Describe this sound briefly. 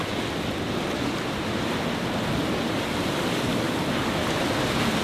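Outboard motors of center-console boats droning as they run through rough inlet chop, under a steady wash of breaking waves and wind buffeting the microphone.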